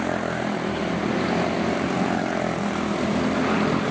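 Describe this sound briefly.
Several quarter midget race cars with Briggs & Stratton Animal single-cylinder engines buzzing together as they lap a small oval. The combined engine note rises and falls slightly as the cars pass through the turns.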